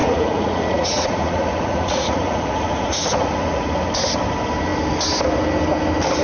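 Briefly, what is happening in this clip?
Homemade compressed-air engine running.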